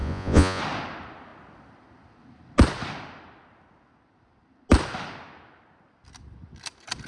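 Three rifle shots from a Saiga semi-automatic rifle, about two seconds apart, each followed by a long echo that fades over a second or more. The rifle is being test-fired to check a newly fitted collimator sight at long range. Near the end comes a quick run of sharp clicks and knocks.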